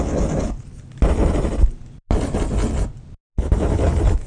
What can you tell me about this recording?
Sound effects > Objects / House appliances
Pencil scribble aggressively short
Pencil scribbles/draws/writes/strokes aggressively for a short amount of time.
draw, write